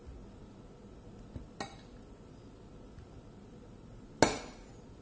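Metal serving spoon clinking against the dishes while curry is ladled into a glass lunch box: a faint clink about one and a half seconds in and a louder, ringing clink near the end.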